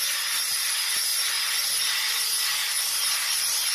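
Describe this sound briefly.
Angle grinder with a flap disc sanding and rounding over the corners of a wooden stick: a steady high motor whine over the rasp of abrasive on wood.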